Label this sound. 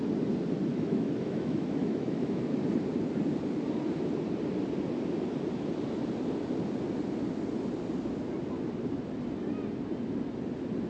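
wind and surf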